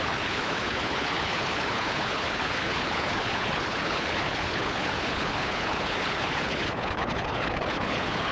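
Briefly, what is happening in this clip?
Steady, loud wind rush over the camera microphone from the airflow of a tandem hang glider in flight.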